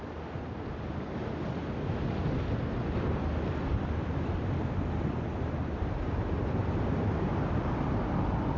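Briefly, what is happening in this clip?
Boeing 777-300 airliner on landing approach.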